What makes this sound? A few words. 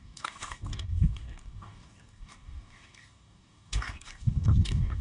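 water splashing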